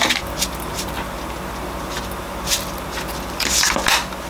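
Sesame seeds being shaken out of a container, with small rattles and a cluster of sharp clicks and taps of the container about three and a half seconds in and again near the end.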